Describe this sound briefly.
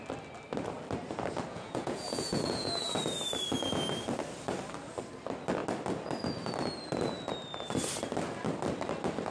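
New Year's Eve fireworks: dense crackling and popping of firecrackers and rocket bursts.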